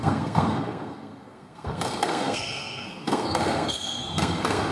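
Squash ball being hit in a rally: a few knocks, then from about two seconds in a run of sharp smacks of racket on ball and ball off the court walls, mixed with short high squeaks of court shoes on the wooden floor.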